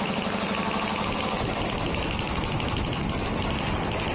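ELGI two-cylinder V-type reciprocating air compressor pump running steadily, with a rapid, even beat.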